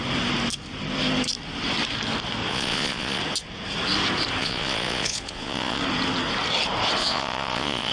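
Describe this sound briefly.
Handcuffs being put on: scattered sharp metallic clicks over a continuous scraping and rustling of uniform fabric rubbing against the body-worn camera.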